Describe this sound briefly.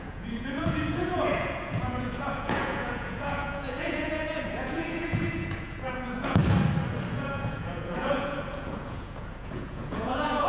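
Futsal ball being kicked and passed on a hard sports-hall floor: several sharp knocks that echo in the large hall, mixed with players' unintelligible shouts and calls throughout.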